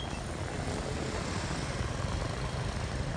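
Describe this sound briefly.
Street ambience: a steady low rumble of motorbike traffic.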